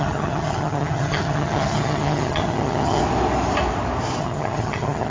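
A jack being pumped to raise a car's front suspension wishbone: a faint click about every second and a quarter over a steady low hum.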